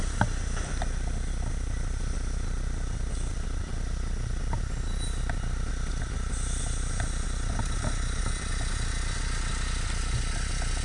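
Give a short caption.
Street traffic noise with a double-decker bus's engine running close ahead: a steady low rumble throughout.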